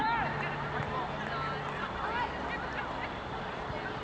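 Birds honking repeatedly: a quick run of short calls at the start, then scattered, fainter calls.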